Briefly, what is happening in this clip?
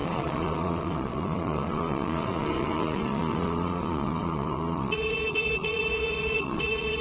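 A small vehicle's engine running under way, its pitch rising and falling as it accelerates and shifts.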